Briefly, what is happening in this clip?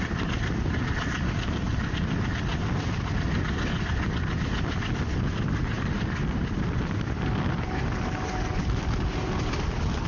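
Passenger train hauled by an ALCO diesel locomotive, heard from beside the coach while running at speed: a loud, steady noise of wheels on rail and rushing air.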